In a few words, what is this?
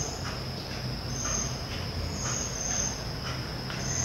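cricket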